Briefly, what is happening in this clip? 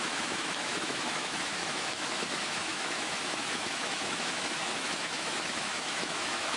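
Water pouring steadily from inlet pipes and hose jets into concrete fish tanks, splashing on the surface of the water, a constant rushing and splashing noise.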